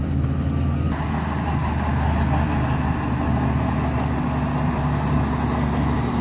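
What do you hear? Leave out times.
Heavy diesel engines of earthmoving machinery running steadily with a high whine.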